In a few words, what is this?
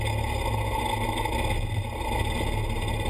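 ATV engine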